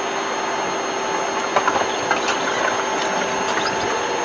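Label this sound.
machinery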